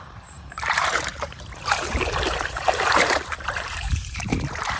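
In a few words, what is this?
water splashing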